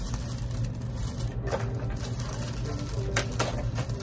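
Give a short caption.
Thin plastic shopping bag rustling and crinkling in bursts while a boxed doll is handled.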